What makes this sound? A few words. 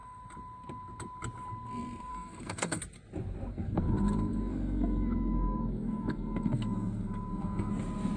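car engine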